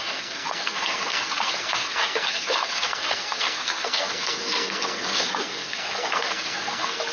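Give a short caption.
Outdoor field ambience: a steady background hiss with a faint, high, steady tone, dotted throughout with many short clicks and chirps.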